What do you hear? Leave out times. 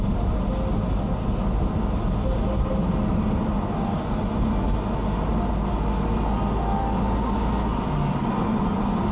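Steady road and engine noise heard inside a car's cabin while cruising at highway speed.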